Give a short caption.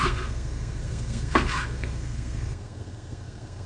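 Knife cutting raw pork on a cutting board.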